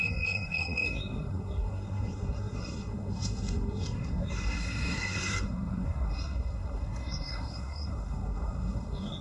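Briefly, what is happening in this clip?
Birds calling outdoors.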